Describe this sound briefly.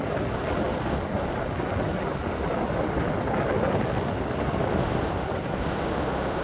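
Motorcycle cruising at a steady speed: engine running under a steady rush of wind and road noise.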